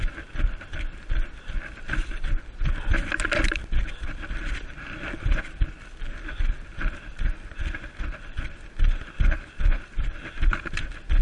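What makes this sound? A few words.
footsteps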